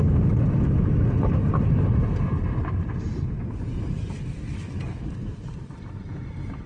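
Low rumble of road and engine noise inside a Kia car's cabin while driving. About two and a half seconds in it begins to fade steadily as the car slows down.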